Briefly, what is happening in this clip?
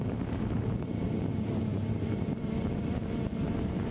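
DJI Phantom 2 Vision quadcopter's motors and propellers buzzing in flight, heard from close on the airframe, with a rush of air.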